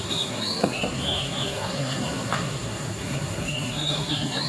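A bird singing short phrases of high notes that step upward in pitch, repeated several times, over a steady low background hum. A few sharp clicks come around one and two and a half seconds in.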